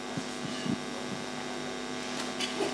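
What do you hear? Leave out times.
Steady electrical mains hum, a buzz of several even tones.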